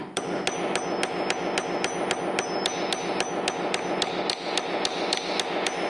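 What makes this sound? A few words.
hammer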